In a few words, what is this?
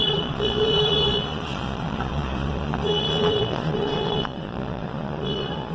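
horn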